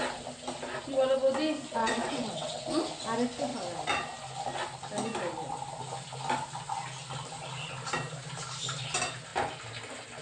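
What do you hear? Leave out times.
A metal spatula stir-frying noodles in a pan, with irregular clicks and scrapes against the pan over a steady frying sizzle.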